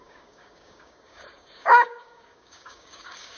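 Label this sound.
dog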